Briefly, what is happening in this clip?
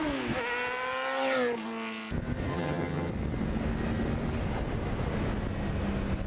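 Motorcycle engines revving up and shifting through gears as bikes accelerate past, the pitch climbing, dropping at each shift and climbing again.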